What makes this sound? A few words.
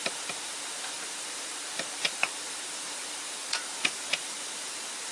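button clicks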